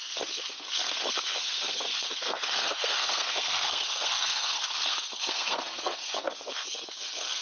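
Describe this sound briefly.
Skis sliding and scraping over a hard-packed snow track, a continuous rough hiss full of crackling chatter.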